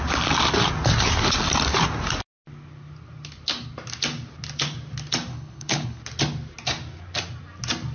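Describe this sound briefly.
Slime being worked by hand: a dense crackling squish as a thick slime is pulled apart.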